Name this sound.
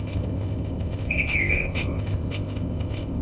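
bird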